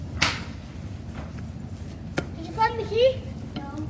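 A loud sharp crack about half a second in, then a child's short wordless cries with a rising and falling pitch near the end.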